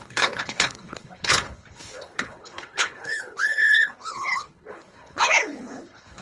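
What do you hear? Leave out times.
Puppies whining and yipping.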